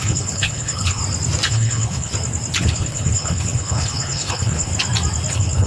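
Crickets trilling steadily, with scattered soft clicks and smacks of people eating.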